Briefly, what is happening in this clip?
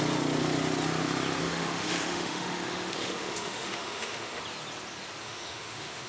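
Outdoor background.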